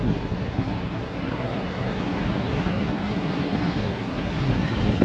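Gale-force wind blowing across the microphone: a steady rushing noise with a low, fluctuating rumble.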